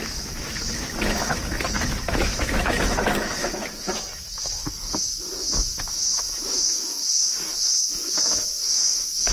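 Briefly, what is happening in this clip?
Insects keep up a steady, high pulsing buzz. Under it come scattered clicks and knocks from a mountain bike rolling over a rocky trail.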